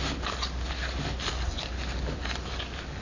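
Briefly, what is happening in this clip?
Gloved hand kneading a shaggy bread dough in a glass bowl: quiet, irregular squishing, tearing and crinkling of the dough and the disposable plastic glove.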